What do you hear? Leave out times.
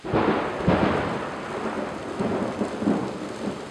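Thunder rolling over steady rain.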